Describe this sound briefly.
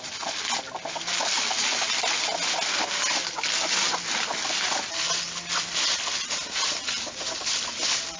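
Chickens scratching and pecking through a layer of dry teak leaves for scattered grain: a dense crackling rustle of crisp leaves.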